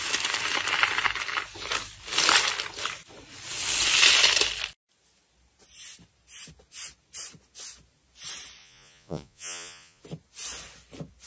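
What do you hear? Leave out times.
Slime being worked by hand.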